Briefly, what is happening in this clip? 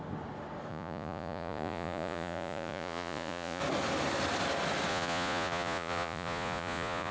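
Distant Airbus A321 jet airliner on approach.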